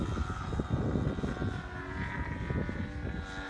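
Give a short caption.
Radio-controlled model airplane's engine running as the plane climbs away, fading with distance.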